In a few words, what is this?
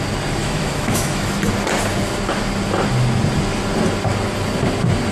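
mounting hardware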